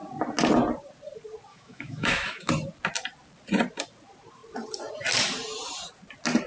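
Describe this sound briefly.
Banana-plug patch cords being pushed into the sockets of a trainer-kit panel and handled against it: about ten irregular clicks and knocks.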